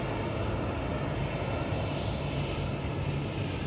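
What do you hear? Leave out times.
Steady jet-aircraft noise on an airport apron: a continuous roar with a faint high whine.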